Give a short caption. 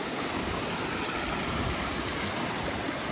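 Muddy water rushing steadily through a breach in a drained beaver dam and down a ditch, with a few brief low thumps.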